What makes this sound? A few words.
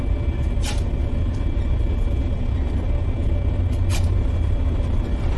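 room tone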